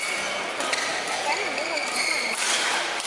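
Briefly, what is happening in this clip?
Badminton play in a sports hall: sharp racket hits on the shuttlecock and squeaks of court shoes, over steady spectator chatter.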